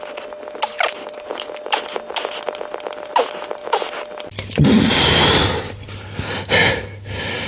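Hand shock pump being worked in strokes to pressurise an electric unicycle's air shock: short squeaks and clicks from the pump, with a louder breathy rush about four and a half seconds in.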